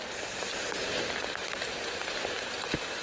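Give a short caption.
Light rain: scattered drops ticking at irregular intervals over a faint steady hiss.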